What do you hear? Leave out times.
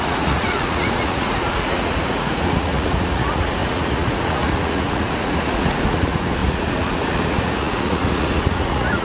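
Ocean surf breaking and washing up a sandy beach, a steady rushing wash, with wind on the microphone and a few faint children's shouts.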